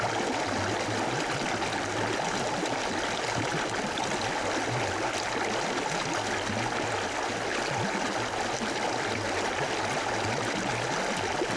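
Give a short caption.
Running water of a stream, flowing steadily.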